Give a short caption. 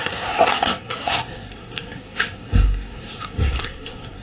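A cardboard smartphone box being opened by hand: the lid pulled off and the box handled.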